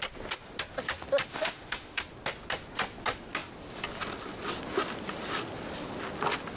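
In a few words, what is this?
shovel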